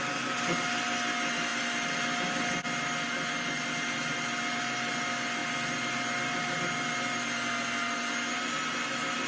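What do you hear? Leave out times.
DeWalt DW433 3×21-inch belt sander running steadily with a new sanding belt: an even motor whine over a hiss.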